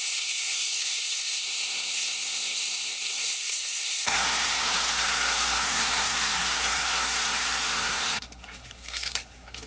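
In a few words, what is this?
frying meat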